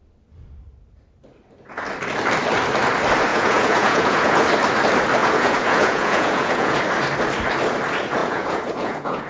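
Audience applauding. The clapping starts abruptly about one and a half seconds in, after a short quiet spell, holds steady and dies away near the end.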